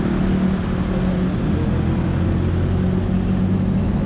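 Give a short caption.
Motorcycle engine running at road speed, heard from the rider's seat with wind rumble on the microphone.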